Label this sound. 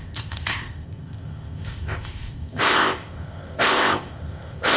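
breath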